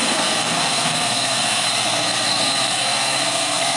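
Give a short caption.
Electric hand mixer running steadily, its twin beaters whipping egg whites into a thick meringue for a marshmallow filling.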